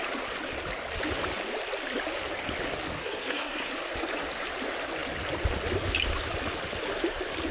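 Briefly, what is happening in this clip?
River water flowing steadily.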